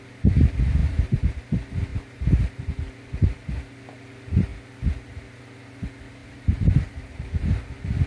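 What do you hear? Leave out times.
A man puffing on a cigar: irregular soft, low puffs and pops from his lips and breath, over a steady low electrical hum.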